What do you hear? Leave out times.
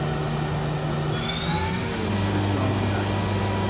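Mazak VCN 700D vertical machining center spindle running with a steady hum.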